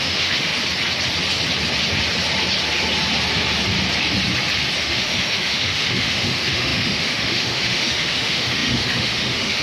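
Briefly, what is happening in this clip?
Heavy rain pouring down in a steady hiss.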